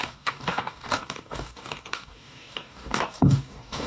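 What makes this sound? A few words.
paper envelope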